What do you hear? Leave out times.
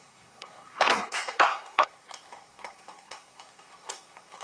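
Metal clicks and knocks of hand tools on a Briggs & Stratton mower engine as its cylinder head bolts are undone.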